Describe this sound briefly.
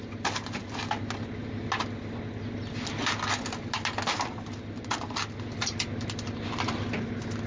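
Work boots stamping on a thin sheet-metal fluorescent light fitting housing to bend it: irregular metallic clanks and knocks, with a few short squeaks, over a steady low hum.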